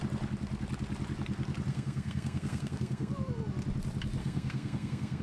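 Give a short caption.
An ATV engine running steadily at low revs with an even throb, under load as it tows a drowned four-wheeler out of a pond on a tow strap.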